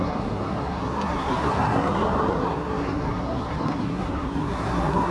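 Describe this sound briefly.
Street traffic.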